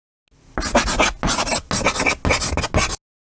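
Chalk writing on a blackboard: a run of scratchy strokes, about two a second, starting after a second of silence and stopping shortly before the end.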